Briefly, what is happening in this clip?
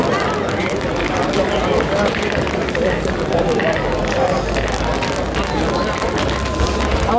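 People talking in the background.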